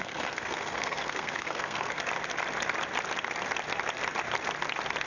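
A large crowd applauding steadily, with dense, even clapping and no break.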